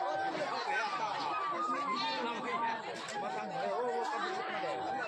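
Bamboo side-blown flute playing long held notes, moving up to a higher note around the middle and back down, over many people talking.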